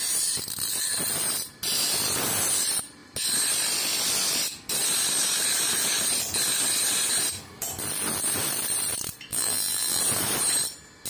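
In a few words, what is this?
power tool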